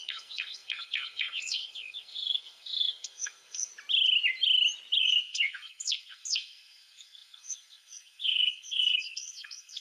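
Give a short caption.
Songbirds chirping and trilling in quick, high phrases.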